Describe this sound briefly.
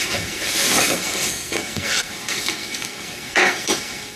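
Scattered light clicks and clinks of small steel fish hooks and a metal chainsaw-file hook sharpener being handled and set down on a wooden workbench.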